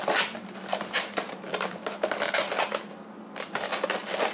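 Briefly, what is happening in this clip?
Inflated latex twisting balloons squeaking and rubbing against each other as they are twisted and squeezed by hand, in irregular bursts with short pauses.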